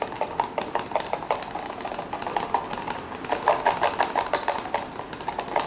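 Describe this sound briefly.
A metal fork beating food dye into oil in a plastic cup.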